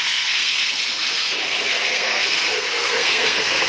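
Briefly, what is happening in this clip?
Water jet from a hose spray nozzle hissing steadily as it hits a Honda motorbike's body and front wheel.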